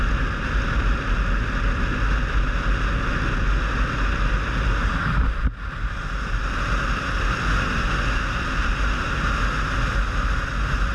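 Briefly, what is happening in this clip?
Steady wind rush and road noise of a motorcycle ridden at speed, with heavy wind buffeting on a helmet-mounted microphone and the engine running underneath.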